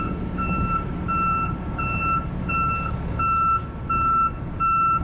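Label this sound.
reversing alarm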